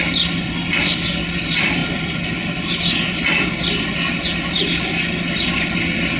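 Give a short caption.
Small birds chirping in short, irregular calls over a faint steady low hum.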